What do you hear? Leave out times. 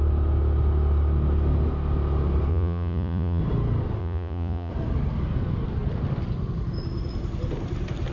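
Motorbike engine running steadily as the bike rolls along a wet street.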